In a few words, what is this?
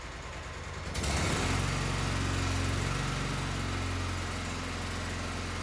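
tractor engine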